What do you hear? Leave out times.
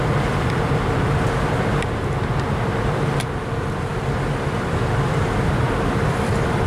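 Steady low drone of ship engines and distant port machinery, with a constant mid-pitched hum running through it and a few faint ticks.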